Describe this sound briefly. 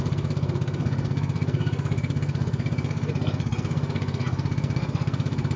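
Engine of a motorised bangka (outrigger boat) running steadily under way, heard from on board: a loud, unchanging low drone.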